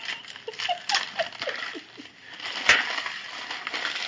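Plastic wrap crinkling and crackling as it is peeled off a sticky gummy candy pizza, with one sharp, louder crackle about three seconds in.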